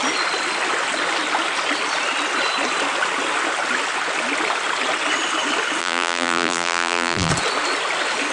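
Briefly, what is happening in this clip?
Small forest stream flowing, a steady rush and babble of water.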